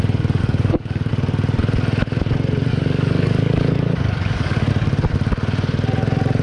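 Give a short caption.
Small motorcycle engine running steadily while riding, its note shifting a few times.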